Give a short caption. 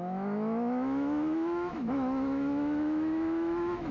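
Benelli 600i's inline-four engine through dual SC Project exhausts, accelerating hard at full throttle.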